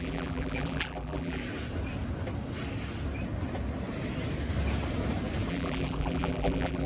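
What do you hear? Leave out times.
Double-stack intermodal freight cars rolling past close by.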